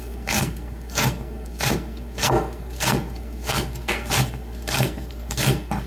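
Kitchen knife slicing a Korean leek (green onion) into thin rounds, the blade knocking on the cutting board about once every 0.6 seconds in a steady rhythm.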